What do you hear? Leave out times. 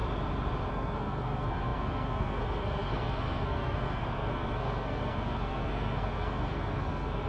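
Claas Lexion 780 TerraTrac combine harvester running steadily under load while harvesting: an even, unchanging engine and threshing-machinery drone with a steady whine on top.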